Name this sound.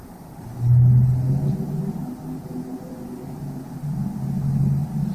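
human breathing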